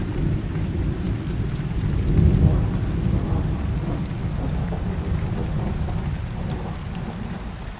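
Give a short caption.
Heavy rain with thunder.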